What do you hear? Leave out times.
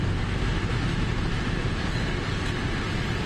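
Motorcycle riding at steady cruising speed: engine running with heavy wind rush and road noise on the microphone.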